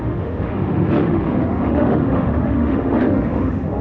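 Fighter jet engine noise from a display aircraft flying overhead: a steady, loud rumble that swells slightly about one and three seconds in.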